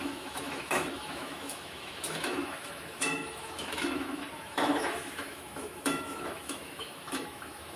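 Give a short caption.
A perforated metal skimmer clinks and scrapes against a metal kadai as chakli are turned and lifted out of hot frying oil, with a low steady sizzle of the oil underneath. There are several sharp clinks.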